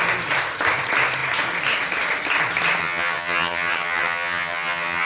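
An audience applauding: steady clapping from a roomful of people.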